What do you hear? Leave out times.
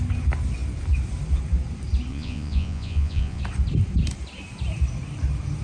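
A bird calling in two quick series of short, high, falling chirps. Under it, low uneven thudding and rumble.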